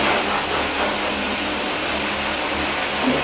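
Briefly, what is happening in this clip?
Steady whirring hiss with a thin high whine, from a fan or small motor. Under it, faint wet rubbing as hands scrub a dog's lathered coat.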